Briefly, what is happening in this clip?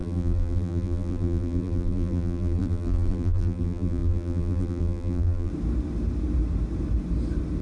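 Steady low cabin rumble of a Boeing 737-700 taxiing with its CFM56-7B engines near idle, heard from inside the cabin.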